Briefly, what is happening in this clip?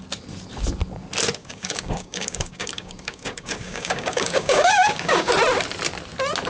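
Aluminium foil tape being handled and smoothed down by a gloved hand, crinkling and rustling irregularly.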